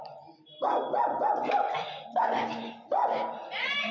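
A dog barking in several loud bursts, starting about a second in.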